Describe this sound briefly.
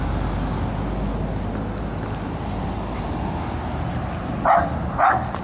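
A dog barking.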